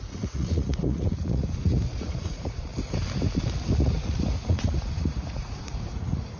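Gusty wind buffeting the microphone in an uneven low rumble, with one sharp click a little past halfway.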